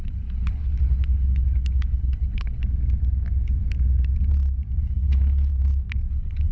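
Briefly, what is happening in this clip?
Steady low rumble of an idling vehicle engine, with scattered sharp ticks of raindrops striking the camera.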